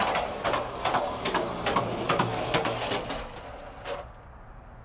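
Skateboard rolling on a concrete walkway: a steady wheel rumble with irregular clacks as the wheels cross the sidewalk joints, stopping about four seconds in.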